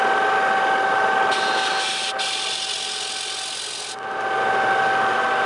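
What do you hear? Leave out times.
Small Chinese combination mill-lathe running with a steady whine while a lathe tool takes facing cuts across a spinning metal back plate, the cutting hiss breaking off and starting again many times.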